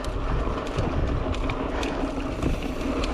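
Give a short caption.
Mountain bike ridden fast over rough trail: tyres on dirt and the bike rattling over bumps, with many sharp clicks and knocks, under wind noise on the microphone.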